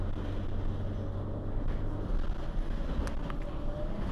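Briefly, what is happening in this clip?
Mercedes-Benz Citaro city bus's rear-mounted diesel engine idling steadily while the bus stands at the stop.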